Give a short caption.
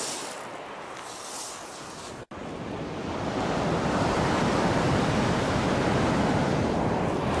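Heavy surf breaking and rushing on a shingle beach, with wind on the microphone.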